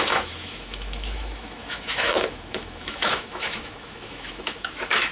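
Paper brochure pages being turned by hand: several short, separate page-turning rustles with pauses between them.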